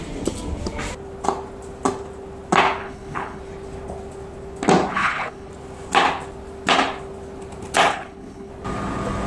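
Kitchen knife chopping on a plastic cutting board: about eight sharp, separate chops at an uneven pace.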